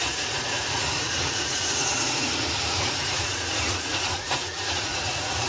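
A wire wheel brush on a cordless drill scrubs rust and crust off the threads of a seized drum-brake self-adjuster bolt clamped in a vise. A steady harsh scratching runs over the drill motor's whine, which wavers in pitch, and the noise stops suddenly near the end.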